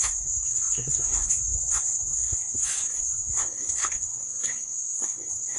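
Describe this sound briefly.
Insects in the summer woods keep up a steady high-pitched drone, with the walker's footsteps on a dirt and grass trail as soft irregular steps.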